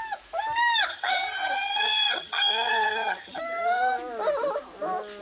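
Three-week-old White Swiss Shepherd puppies crying: a run of high whining cries, each about half a second to a second long, then shorter, overlapping squeaks in the last two seconds.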